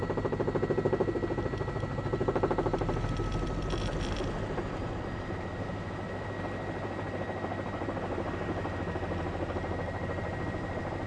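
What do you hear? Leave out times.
Steady drone of a helicopter's engine and rotor, heard from inside its cabin, holding a few fixed tones throughout.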